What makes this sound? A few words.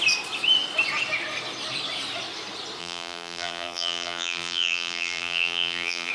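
birds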